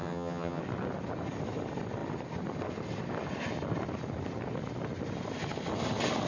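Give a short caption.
Passenger express train running at speed, heard from an open coach door or window: a steady rush of wheels on rails and wind.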